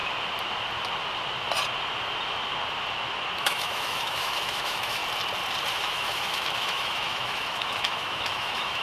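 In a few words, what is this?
insects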